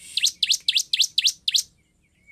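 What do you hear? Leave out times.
Bar-winged prinia (ciblek) singing vigorously.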